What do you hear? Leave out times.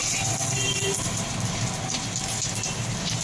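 Folded egg omelette frying in oil on an iron tawa, sizzling with fine crackles and spits of oil.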